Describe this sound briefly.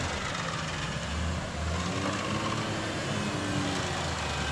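Toyota Land Cruiser's 4.5-litre engine revving up and dropping back again and again while working a muddy trail.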